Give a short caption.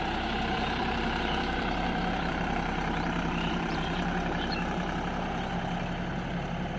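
Tractor diesel engine running steadily while pulling a land leveller over loose soil. The engine note changes abruptly a few times.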